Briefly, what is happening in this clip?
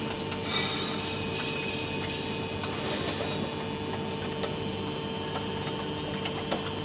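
Automatic aluminium can baler running with a steady machine hum.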